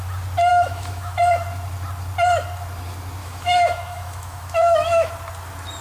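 Beagle baying while running a rabbit: five short, high yelps about a second apart, each dropping in pitch at its end, over a steady low hum.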